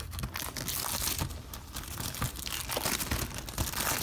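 Plastic shrink wrap being torn and crinkled off a Blu-ray case, in irregular crackling bursts.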